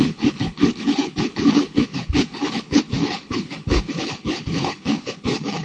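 Marching drums of a school drum corps beating a quick, steady rhythm, many hits a second.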